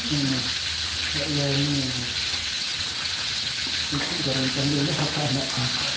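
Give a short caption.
Whole catfish deep-frying in hot oil in an aluminium wok: a steady sizzle, with a few sharp pops.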